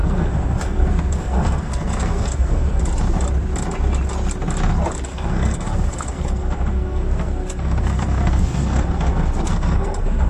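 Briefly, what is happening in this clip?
Land Rover Defender Td5's five-cylinder turbo-diesel engine running as the vehicle drives over a rough dirt track, with frequent knocks and rattles from the body and load.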